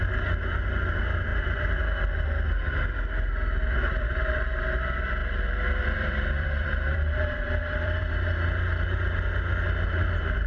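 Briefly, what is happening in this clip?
Yamaha YXZ1000R SS side-by-side's three-cylinder engine running steadily under way, heard from inside the open cabin with steady wind and road noise. The engine note wavers gently up and down as the throttle changes.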